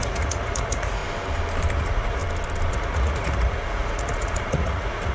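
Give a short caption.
Typing on a computer keyboard: quick key clicks in irregular bursts with short pauses between them.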